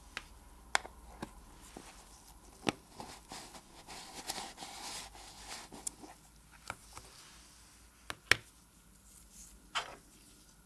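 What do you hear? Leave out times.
Irregular sharp metal clicks and taps, about a dozen, from watchmaker's tools and watch case parts being handled on the bench while the caseback is fitted.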